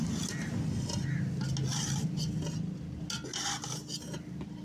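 Long steel spoon stirring and scraping dry, ghee-roasted crumbs of buffalo colostrum (sukhi bohli) around an aluminium pot, with scattered sharp clicks of metal on the pot.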